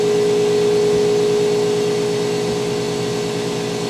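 Air compressor running steadily to inflate a tire, with a steady hum and a fast low pulse, pushing air in to seat the tire bead at around 10 to 20 PSI.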